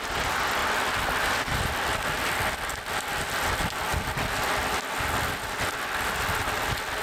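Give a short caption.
Wind buffeting a moving microphone over road traffic noise, with a truck passing.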